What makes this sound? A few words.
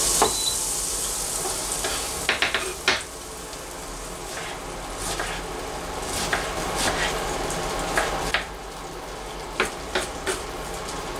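frying pan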